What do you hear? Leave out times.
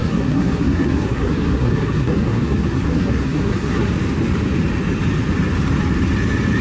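Freight train's boxcars rolling past close by, a steady, loud rumble of wheels on rail.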